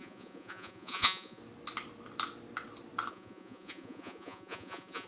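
Cooked snow crab leg shells cracking and snapping as they are broken open by hand and bitten. A quick run of sharp clicks and crunches, the loudest about a second in.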